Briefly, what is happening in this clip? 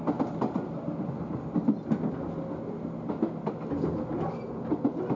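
Tobu 20000 series commuter train running, heard inside the passenger car: a steady rumble with irregular clatter and knocks of the wheels over rail joints.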